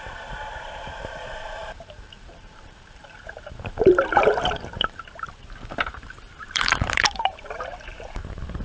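Water gurgling and splashing around a snorkelling freediver as he moves in the water. There is a bubbling gurgle about four seconds in and sharper splashes around seven seconds.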